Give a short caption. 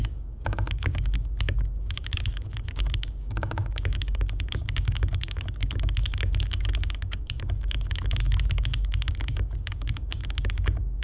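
Typing on a foam-stuffed, o-ring-mounted 60% mechanical keyboard in a zebrawood case, with Durock L linear switches (62 g), an aluminium plate and GMK keycaps: keystrokes with a deep, snappy clack.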